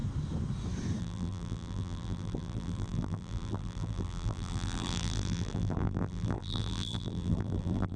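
Wind buffeting the microphone on a moving motorcycle, a steady low rushing rumble, with the bike's running noise mixed in.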